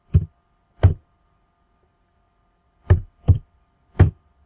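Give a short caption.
Computer keyboard keys pressed one at a time as digits are typed, about twenty dull, thudding keystrokes at an irregular pace, some in quick pairs and small clusters.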